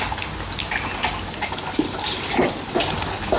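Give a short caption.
A cat and a dog eating from their bowls: faint, irregular wet clicks and smacks of chewing and licking food.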